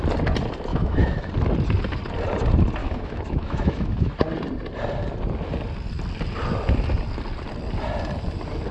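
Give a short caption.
Mountain bike tyres rolling fast down a dirt and rock trail. The bike rattles and knocks on every bump, with wind on the microphone.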